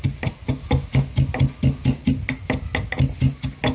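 Wooden pestle pounding garlic cloves and salt in a wooden mortar: steady hollow knocks, about three a second, as the garlic is crushed to a paste.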